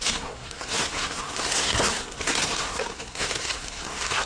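Footsteps crunching and rustling through dry fallen bamboo leaves and brush, with irregular sharp cracks of dry stalks.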